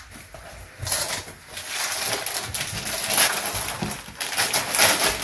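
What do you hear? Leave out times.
Gift-wrapping paper and tissue paper rustling and crinkling as a wrapped book is unwrapped by hand.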